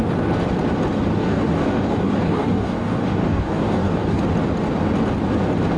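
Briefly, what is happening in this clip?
Car driving at a steady speed on a paved road: a constant engine hum and tyre noise.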